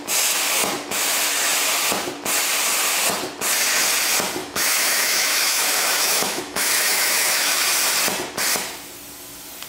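BestArc BTC500XP plasma cutter cutting expanded metal in mesh mode: a steady hiss of the plasma arc that breaks off briefly seven times, about every one to two seconds, as the cut crosses the mesh. Even in mesh mode the arc does not carry continuously across the expanded metal. The cutting stops about eight and a half seconds in.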